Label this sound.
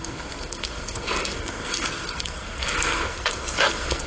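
spatula scraping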